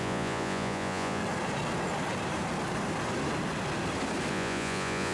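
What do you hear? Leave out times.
Empty covered hopper cars of a freight train rolling past at speed: steady, unbroken noise of steel wheels running on the rails.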